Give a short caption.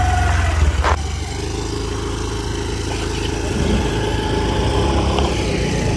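Motor scooter engine running under load on a rough, rocky dirt track.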